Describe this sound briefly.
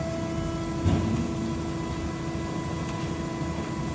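Plastic injection moulding machine cycling a mould on trial: a few clanks and knocks.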